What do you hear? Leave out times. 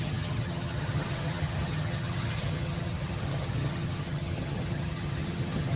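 Pacific National freight train passing close: the locomotive's diesel rumble and loaded container wagons rolling by, with wheels clattering on the rails and a faint high wheel squeal.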